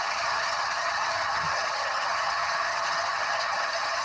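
Studio audience applauding with steady, even clapping, played through a television's speaker.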